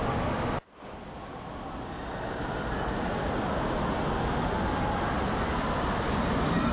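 Steady din of an indoor waterpark: rushing water from the slides and pools mixed with distant crowd noise. It cuts off abruptly about half a second in and fades back up to the same steady level.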